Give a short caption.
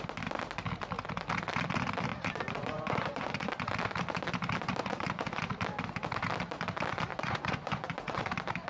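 Aerial fireworks barrage.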